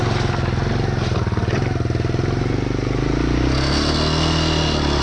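1986 Honda TRX200SX ATV's single-cylinder four-stroke engine under load as the quad climbs out of a water-filled ditch, revving higher about three and a half seconds in and easing off just before the end.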